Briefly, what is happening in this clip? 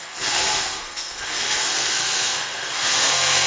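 Power drill driving a screw into a wooden post, running in several starts.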